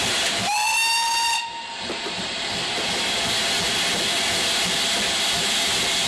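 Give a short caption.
Steam locomotive.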